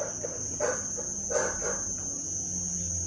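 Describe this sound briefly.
American Pit Bull puppy eating raw food from a metal bowl: irregular wet chewing, smacking and clicks that come in clusters with short lulls between. A steady high chirring of crickets runs underneath.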